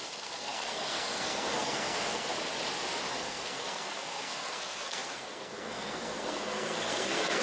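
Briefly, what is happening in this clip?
A van's wheels wading through a shallow water crossing: water sloshing and rushing.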